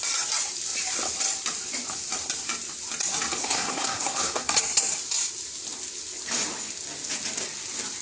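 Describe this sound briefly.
Rice being stir-fried in a metal frying pan: a metal spoon stirring and scraping through it as the pan is tossed, with frying sizzle underneath. It goes in bouts with short pauses, and the spoon clanks sharply against the pan a few times.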